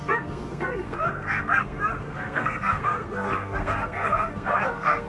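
A harnessed sled-dog team of Siberian huskies and husky crosses yelping and whining over one another. The short, rising-and-falling cries thicken into a dense chorus after about a second.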